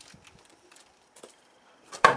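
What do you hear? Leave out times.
Metal spade digging into stony, muddy ground: irregular scrapes and sharp knocks of the blade in the soil.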